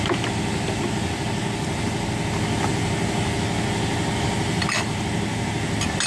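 A steady engine hum, as of a motor vehicle idling, with a few light metal clinks from hand tools: once shortly after the start and a small cluster towards the end.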